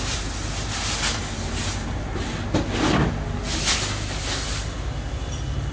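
Household things being handled and moved about while a room is tidied: a few short swishes, with one louder bump about three seconds in.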